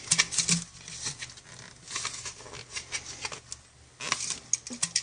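Plastic bottle cap being screwed down by hand onto a thin plastic bottle's threads: faint, scattered clicks of plastic on plastic as it is twisted tight.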